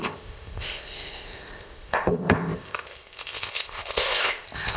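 Hands handling the fabric battery straps and chassis of an RC short-course truck: rustling and light knocks, with a short ripping rasp a little after four seconds in.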